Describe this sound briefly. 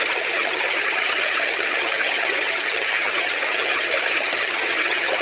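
Steady, even rushing hiss that does not change in level or character.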